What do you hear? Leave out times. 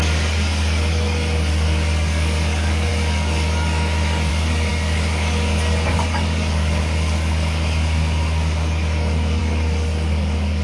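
Tata Hitachi hydraulic excavator's diesel engine running steadily as it digs and swings, tipping soil into a tractor trolley.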